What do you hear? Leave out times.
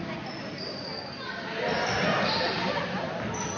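Basketball game in a gym: the ball bouncing on the court and short high sneaker squeaks over spectators' chatter, echoing in the large hall.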